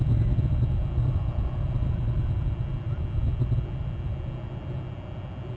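A loud, unsteady low rumble that eases off a little near the end, with no bird calls standing out.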